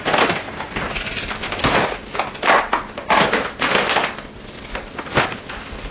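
Handling noises on a laminate floor: scattered knocks and thuds as items are set down, with footsteps. The sharpest knocks fall about one and a half to three and a half seconds in, with one more later on.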